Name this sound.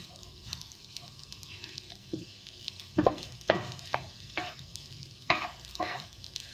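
frying pan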